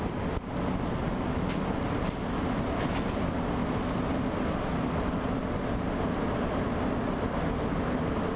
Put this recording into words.
equipment used: edirol recorder, a metro ride between Lionel-Groulx station to Place St-Henri station...